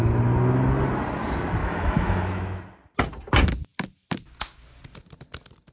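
Car engine running, its pitch dropping early on and then holding steady before it dies away about three seconds in. A car door then shuts with a heavy thump, followed by a few more thumps and a run of lighter, quicker knocks.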